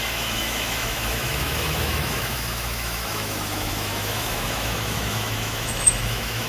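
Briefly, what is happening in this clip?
Heavy diesel earth-moving machinery running continuously, its low engine note rising and falling in pitch a few times.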